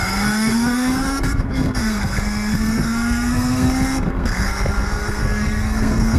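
Honda Civic Type R FN2's 2.0-litre four-cylinder i-VTEC engine accelerating hard, its pitch climbing steadily. The pitch drops at two upshifts, about one and a half and four seconds in, and climbs again after each. It starts suddenly just after the start.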